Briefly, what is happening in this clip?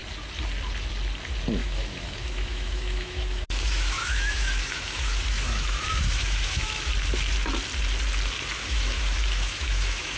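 Oil sizzling steadily as stuffed tomatoes fry in a wok, with a metal spatula stirring and scraping them at times. The level jumps abruptly a few times.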